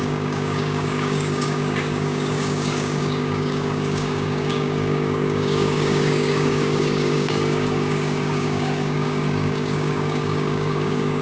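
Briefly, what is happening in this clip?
Steady low hum of an aquarium pump, with the bubbling of heavy aeration in the tank and a few sharp clicks.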